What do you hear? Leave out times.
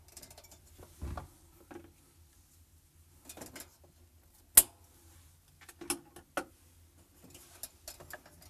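Scattered small clicks and taps of hands working plastic zip ties, wire harness and a sensor clip against a refrigerator's plastic liner and evaporator, a few sharper clicks standing out, over a faint steady hum.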